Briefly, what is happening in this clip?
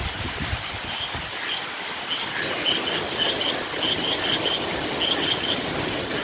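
Cyclone Remal's strong wind rushing through trees and palm fronds, a steady noisy rush.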